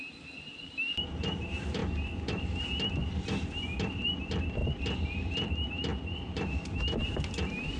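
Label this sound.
diesel heater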